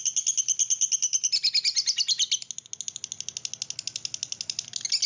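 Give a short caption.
Lovebird giving its long, rapid chattering trill (ngekek), high-pitched and pulsing very fast.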